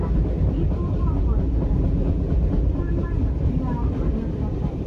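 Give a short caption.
Ichibata Electric Railway train running, heard from inside the carriage: a steady low rumble of wheels on the rails.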